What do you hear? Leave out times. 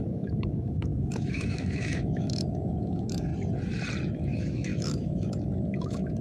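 Sea water lapping and sloshing close to a wading angler.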